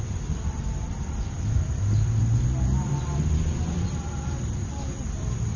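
Steady high-pitched insect drone, with a low steady hum that grows louder about two seconds in.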